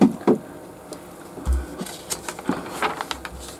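Soft knocks and paper rustling as a printed catalogue's pages are handled and turned over, with a few sharp clicks near the start.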